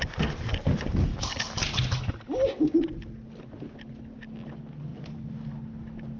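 Running footsteps and gear knocking as players move fast along a hallway, dense thuds for about three seconds. Then quieter, with a steady low hum and a few faint clicks.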